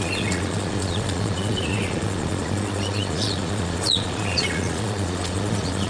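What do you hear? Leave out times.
House sparrows chirping in short, scattered chirps while they feed.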